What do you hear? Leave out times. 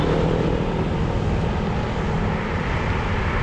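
Road traffic heard from a bicycle on the roadside, over a steady low rumble. A motor vehicle's engine passes close.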